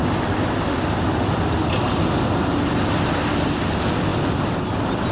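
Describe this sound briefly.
Car ferry St Faith's propellers churning water at the stern, a steady rushing wash over a low engine hum, with some wind on the microphone.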